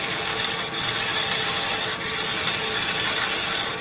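Small AC servo motor and its reduction gear train running steadily with a rasping whir, driven by a magnetic-amplifier servo control amplifier that is working. The whir dips briefly a few times.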